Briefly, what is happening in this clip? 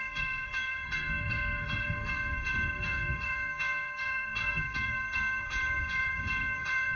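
Railway level-crossing warning bell ringing in quick, even strokes, a set of steady ringing tones pulsing throughout.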